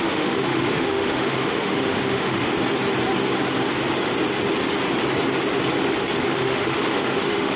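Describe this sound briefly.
Mango malpoa batter frying in hot oil in a wok: a steady sizzle of bubbling oil over a low hum, with a couple of light clicks from the spatula against the pan.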